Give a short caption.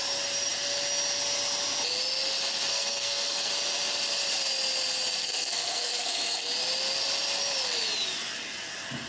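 Festool Domino joiner running and plunge-cutting mortises in hardwood rails. Its high motor whine sags each time the cutter bites into the wood and picks back up between cuts.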